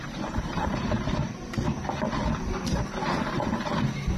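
Stone pestle pounding a wet red paste in a stone mortar: a quick, irregular run of dull knocks, the sharpest strike near the end.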